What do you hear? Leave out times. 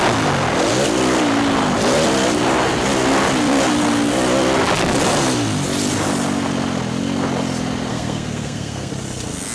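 Dirt bike engine heard from the bike itself, revving up and dropping back again and again as it is ridden around a motocross track.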